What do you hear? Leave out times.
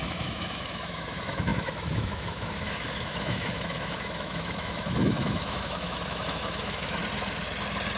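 Farm tractor's diesel engine running steadily under load as it drives a front-mounted wheat reaper through standing wheat. Its pitch dips and recovers a few times.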